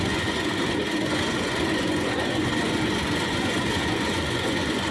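Sonex overlock sewing machine, driven by its servo motor, running steadily at speed with an even, continuous mechanical hum.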